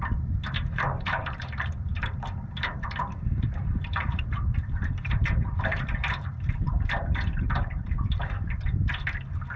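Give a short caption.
Water lapping and splashing against a canoe's hull in choppy water, in many quick irregular slaps, over a steady low rumble of wind on the microphone.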